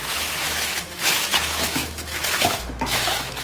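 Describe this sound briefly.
Tissue paper rustling and crinkling as it is unfolded and pushed aside by hand.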